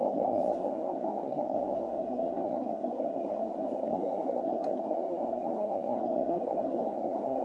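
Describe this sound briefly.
Steady hiss of 160-metre band noise from a shortwave receiver, heard through a narrow audio filter.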